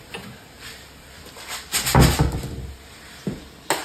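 Kitchen handling sounds: a loud knock or thud about two seconds in, typical of a cupboard door or packaging being handled, and a single sharp click near the end.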